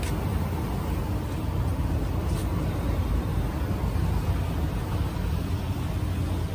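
A steady low rumble, with two brief faint clicks about a half and two and a half seconds in.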